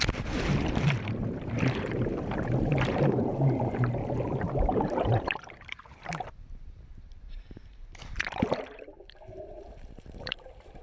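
A jump from a sea cliff into the ocean heard on a body-worn action camera: loud rushing noise through the drop and plunge that cuts off suddenly about five seconds in, then muffled underwater gurgling and bubbling, with a sharp splash of a plunge into the water heard from below about eight seconds in.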